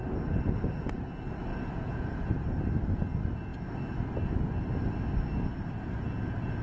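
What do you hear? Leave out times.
Steady low rumble from a Union Pacific freight train and its diesel locomotives.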